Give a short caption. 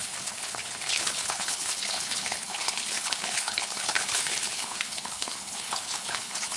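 Breadcrumb-coated chicken pieces deep-frying in oil in a pan on low heat: a steady, dense crackle and sizzle of bubbling oil.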